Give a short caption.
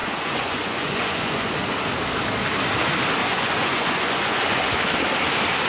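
Steady rush of flowing river water.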